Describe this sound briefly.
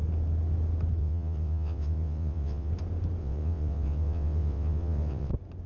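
Road noise of a truck driving on a paved road, a steady low rumble heard from inside the cab.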